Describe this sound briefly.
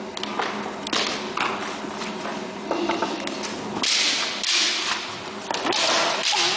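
Canes striking each other in a Bartitsu cane-fighting bout: a few light taps early.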